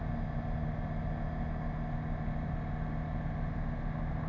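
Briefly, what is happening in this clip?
Cockpit sound of a Cruiser PS-28 light aircraft in flight: its Rotax 912 engine and propeller drone steadily.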